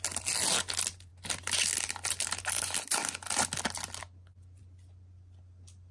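Foil trading-card pack wrapper crinkling and tearing open, a dense crackle lasting about four and a half seconds that stops abruptly. A low steady hum is left underneath.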